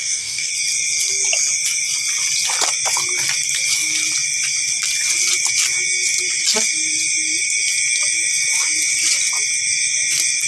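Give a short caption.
Steady high-pitched chorus of night insects, several pitches sounding at once without a break.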